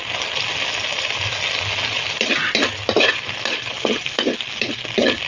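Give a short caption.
Chopped onion and garlic sizzling in hot coconut oil rendered from coconut milk in an aluminium wok.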